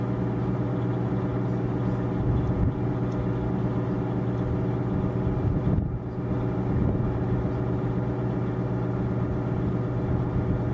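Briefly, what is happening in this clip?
A steady, low mechanical hum that keeps an even pitch.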